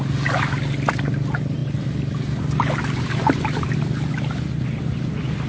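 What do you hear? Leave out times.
Legs wading through shallow pond water.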